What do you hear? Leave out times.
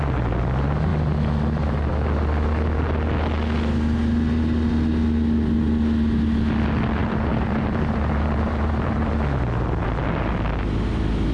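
Motorcycle engine running on the move, its note dropping and climbing several times with throttle and gear changes, under steady wind rush and gusts on the microphone.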